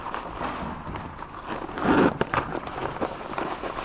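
Nylon fabric of an automatic inflatable life jacket rustling as it is folded and tucked in by hand, with a louder rustle about halfway through.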